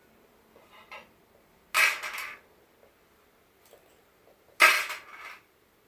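Colored pencils clattering against a metal tin on a tile floor as a baby handles them: a few faint ticks, then two short, loud clatters about three seconds apart.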